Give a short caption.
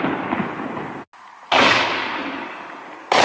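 Fox Fireworks Koto Festival 24-shot consumer fireworks cake firing: sharp launch and burst reports follow one another, each trailing off into a fading hiss.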